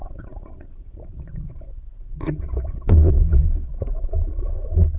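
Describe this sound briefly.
Muffled underwater noise in murky river water during night spear fishing.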